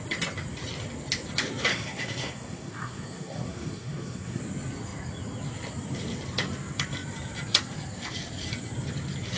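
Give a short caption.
Scattered knocks, clicks and rustling from unwrapping a pack of steel epoxy glue and setting a wooden board down on a wooden workbench.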